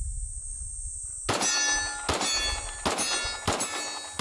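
Five pistol shots about three-quarters of a second apart, each of the first four followed by the ringing clang of a hit steel target; the last shot is a miss, with no ring after it. A steady high insect buzz runs underneath.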